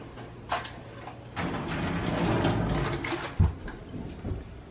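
Oven door opened and a lidded Dutch oven set onto the oven rack: a click about a second in, a rushing, scraping noise for nearly two seconds, then a heavy thud as the pot goes down, followed by a few lighter knocks.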